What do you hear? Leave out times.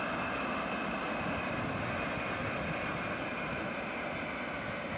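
Shinkansen bullet train running across a steel truss bridge.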